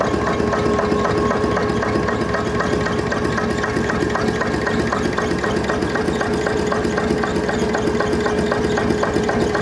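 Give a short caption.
Slavia D12 12 HP single-cylinder diesel stationary engine running steadily with a rapid, even beat while it drives a 380 V generator.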